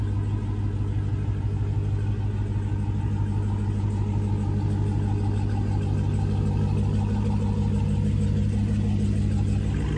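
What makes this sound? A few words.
car engine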